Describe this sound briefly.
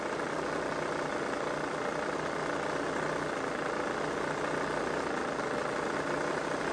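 Toyan FS-V800 four-stroke V8 model engine running, blipped by hand at the throttle.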